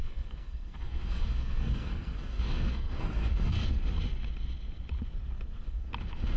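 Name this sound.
skis on snow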